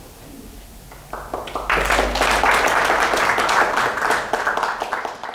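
Audience applauding. It starts about a second in, quickly swells to a dense clapping, then fades and is cut off abruptly near the end.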